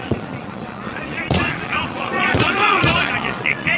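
A football being kicked during play: a few sharp thuds of boot on ball, the loudest about halfway through and two more close together near the end, with players shouting across the pitch.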